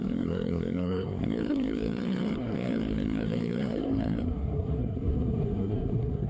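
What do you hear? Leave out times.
Off-road vehicle engine heard from the handlebars, running continuously and revving up and down as it rides over a rough dirt trail, with rattling and wind noise.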